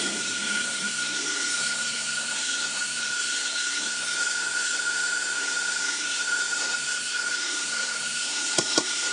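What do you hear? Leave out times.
Steady whine and hiss of a forge's air blower.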